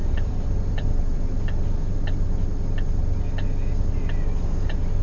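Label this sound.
turn signal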